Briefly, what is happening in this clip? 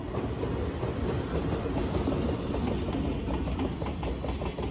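Chichibu Railway Deki 100 class electric locomotive hauling a freight train of hopper wagons past at close range.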